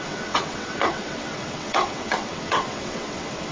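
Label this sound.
animal call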